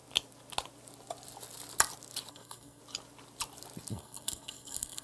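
Close-up chewing of oyster meat: soft wet mouth clicks and smacks, a handful of sharper ones scattered irregularly.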